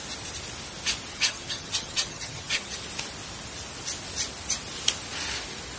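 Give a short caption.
Copic marker nib scratching across paper in short, quick strokes, about a dozen, filling in a black area of an ink drawing.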